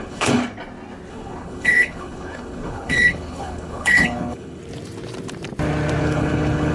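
Countertop microwave oven: the door is shut with two clacks, three short keypad beeps follow as the time is entered, and then the oven starts running with a steady hum that cuts off abruptly.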